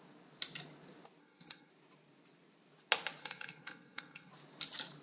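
Felt-tip marker on paper: a few light taps, then about three seconds in a sharp tap and a scratchy stroke lasting over a second as a curve is drawn, with a few more taps near the end.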